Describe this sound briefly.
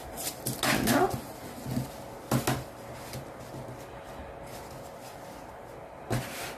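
Wooden embroidery hoop clicking and knocking against a table while cross-stitch fabric is handled and smoothed.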